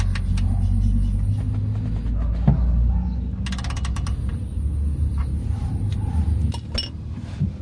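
Socket ratchet clicking in short runs as it is swung back on an oil pan drain bolt being loosened counterclockwise, with a knock about two and a half seconds in. Under it runs a steady low rumble, with a thin high hiss in two stretches.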